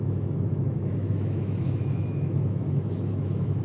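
Steady low hum of room background noise.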